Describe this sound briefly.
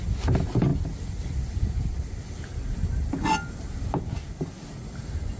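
Chef's knife chopping fresh coriander on a plastic cutting board.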